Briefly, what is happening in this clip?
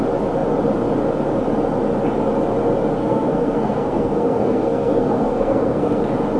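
Steady background hum and hiss of room noise, even throughout, with no distinct events.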